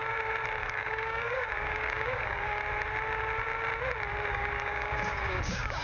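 Onboard sound of a kart cross buggy's motorcycle engine held at steady high revs, with a few brief blips in pitch, over wind and road noise. Near the end the steady note breaks off.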